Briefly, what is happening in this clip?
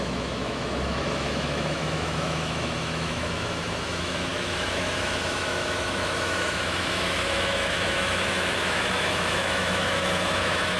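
Caterpillar C7 inline-six diesel of a Ford F750 water truck running steadily as the truck drives and sprays, with the hiss of water jetting from the spray heads onto gravel.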